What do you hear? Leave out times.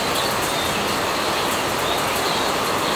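Steady, even outdoor background noise, with small birds chirping faintly now and then.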